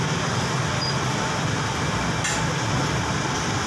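Steady street traffic noise from a busy bazaar: a constant low hum of engines and road noise, with a brief click about two and a half seconds in.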